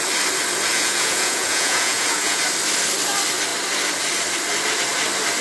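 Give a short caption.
Snow cannon making artificial snow: a steady hissing rush of spray with a constant machine hum under it.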